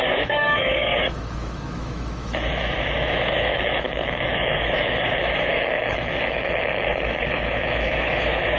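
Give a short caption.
Power-line interference heard as a loud, steady static hiss through a Kenwood HF transceiver's speaker in AM mode. Its level drops abruptly several times as the radio is switched between bands.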